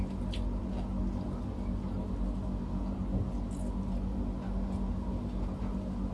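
A steady low hum fills the room, with a few faint clicks and mouth sounds from two people eating rice and stew with their hands.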